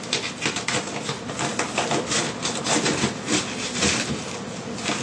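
Water-soaked, kraft-paper-faced CertainTeed fiberglass insulation batt rustling and crinkling as it is pulled by hand out of a wall cavity, with many quick crackles of the paper facing. The insulation is wet from condensation inside the exterior wall.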